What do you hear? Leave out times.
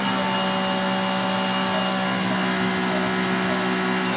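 Pressure washer running at a steady pitch with a high hiss of spray.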